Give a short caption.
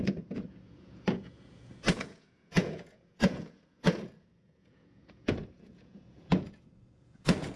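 Hatchet chopping into the plastic back cover of a flat-screen TV.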